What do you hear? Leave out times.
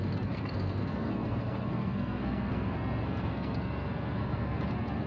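Truck's diesel engine running steadily while driving, with road noise, heard from inside the cab.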